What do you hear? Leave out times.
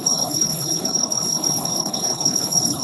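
Crickets trilling steadily over a low steady rumble.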